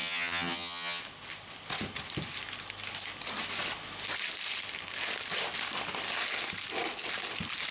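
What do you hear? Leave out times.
Clear plastic bag wrapped around a loudspeaker cabinet crinkling and rustling while foam packing end caps are pulled off and handled. A few dull thumps come through.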